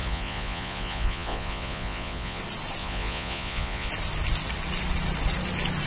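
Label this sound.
frying fish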